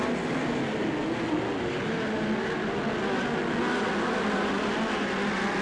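Midget race car engines running at racing speed on a dirt oval, several cars at once, their pitches wavering up and down as they go through the turns.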